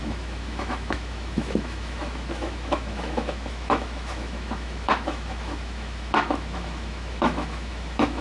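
Irregular clicks and taps of packaging and plastic parts being handled, with a handful of sharper knocks in the middle.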